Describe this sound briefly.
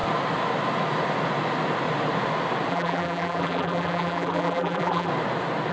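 Steady interior noise of a JR West 227 series electric train standing at the platform before departure: an even hiss with a faint steady hum from its onboard equipment.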